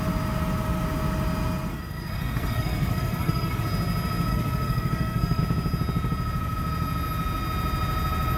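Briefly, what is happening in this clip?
Cabin noise of a Bell 206 JetRanger helicopter in descent: a steady Allison 250 turboshaft whine over a dense low rotor and engine rumble.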